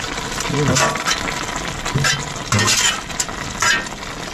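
Metal utensil knocking and scraping in a cooking pot as ground fish is stirred into a vegetable soup, several sharp clinks over a steady bubbling hiss from the pot.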